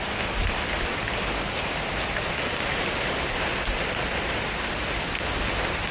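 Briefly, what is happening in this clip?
Steady rain falling, with scattered small drip ticks.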